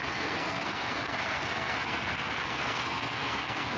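Flatbed tow truck's diesel engine running steadily as the truck pulls away with a car loaded on its deck.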